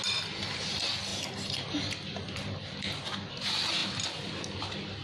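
Light clicks of cooked rice-field snail shells against a spoon and bowl, a few separate taps, then a short sucking noise just before four seconds in as a snail is sucked out of its shell.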